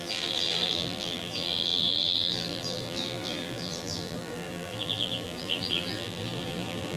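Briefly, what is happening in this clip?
Outdoor birdsong: small birds singing short phrases of rapid high notes again and again.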